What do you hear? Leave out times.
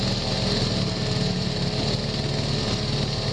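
Side-by-side UTV engine running steadily under way on a rough dirt trail, heard from on board.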